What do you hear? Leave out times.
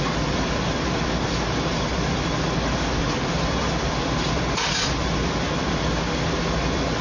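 Kitchen sounds: a steady fan-like hum with a few short, sharp clatters.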